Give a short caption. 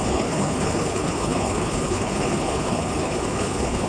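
Industrial microwave conveyor-belt dryer running: a steady low mechanical hum and rush of machine noise, unchanging throughout.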